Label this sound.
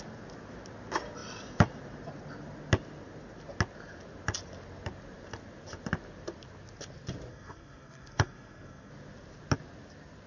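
basketball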